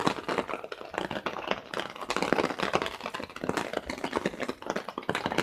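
Rain pattering: a steady run of many small, irregular taps as drops hit the awning and wet ground close by.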